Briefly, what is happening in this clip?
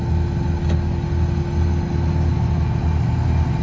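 Bobcat T190 compact track loader's diesel engine running steadily as it works a soil conditioner attachment across infield dirt.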